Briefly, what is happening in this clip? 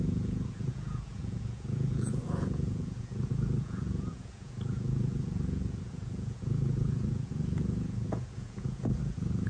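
Domestic cat purring steadily, close and low, in an even rhythmic rumble as it kneads, with a few faint clicks scattered through.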